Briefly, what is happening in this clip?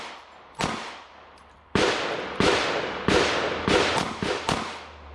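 A string of about fourteen pistol shots, each trailing off in echo.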